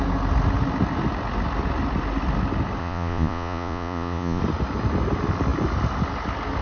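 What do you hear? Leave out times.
International Harvester 1466 tractor's turbocharged six-cylinder diesel engine running steadily as the tractor drives around on gravel.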